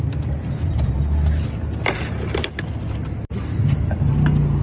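Steady low rumble of street background noise, with a sharp click about two seconds in.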